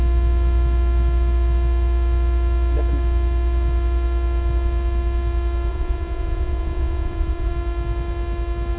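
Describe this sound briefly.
Steady electrical hum: a low mains buzz with a steady tone above it, unchanging throughout.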